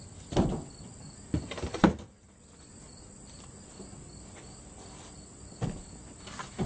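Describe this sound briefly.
A new molded car carpet being pulled out of its cardboard box and unfolded.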